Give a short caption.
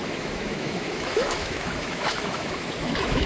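Steady rush of flowing river water.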